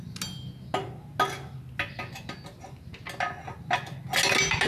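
A wrench working the 12 mm bolts of a motorcycle's exhaust header: scattered metallic clicks, then a quick run of rapid clicks about four and a half seconds in.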